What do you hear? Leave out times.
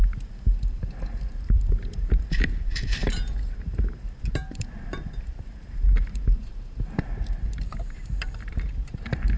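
Underwater sound in a wreck, heard through a diver's camera housing: scattered sharp clinks and knocks of metal and gear, over a low rumble.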